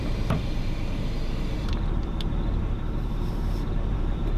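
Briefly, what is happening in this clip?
Backpacking canister stove burning with a loud, steady hiss.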